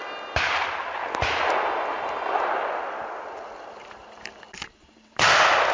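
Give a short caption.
Shotgun shots fired at flying pheasants.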